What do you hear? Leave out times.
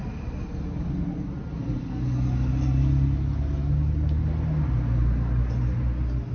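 Street traffic.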